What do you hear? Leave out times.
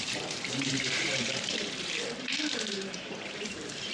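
Running water, a steady rush with a few sharper splashes, with faint voices in the background.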